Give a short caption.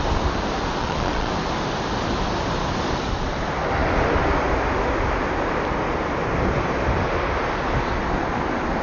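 Water pouring steadily over a low concrete dam weir, a continuous rushing noise.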